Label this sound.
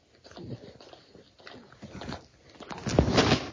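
dog licking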